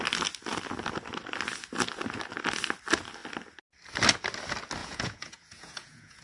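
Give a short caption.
Paper squishy wrapped in clear packing tape crinkling and crackling as a hand squeezes it again and again.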